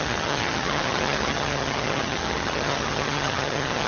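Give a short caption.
Steady rushing noise of the SS Badger car ferry's churning propeller wake, heard from the stern deck, with a low steady hum underneath.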